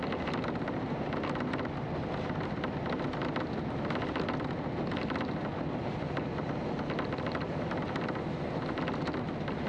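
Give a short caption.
Inside a KiHa 31 diesel railcar under way: a steady drone from the diesel engine and a rumble of wheels on rail. Two brief high-pitched noises come past the midpoint.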